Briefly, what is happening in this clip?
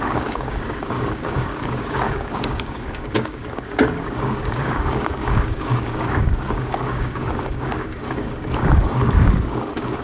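Surly Ice Cream Truck fat bike climbing a dirt trail: its 4.8-inch knobby tyres rolling over packed dirt.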